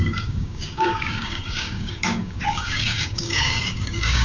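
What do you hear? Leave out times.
A metal ladle stirring thin besan kadhi batter in a metal kadai, rubbing and scraping unevenly against the pan with small clicks. The batter is stirred constantly so it does not form lumps.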